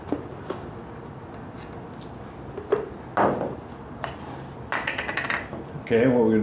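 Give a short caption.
Lid of a small metal stain can being pried open: scattered sharp metallic clicks and taps as it is worked loose.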